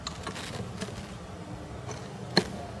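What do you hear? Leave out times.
Light metallic clicks and taps as an adjustable wrench works a nut onto a bolt through a bracket on a metal wagon frame.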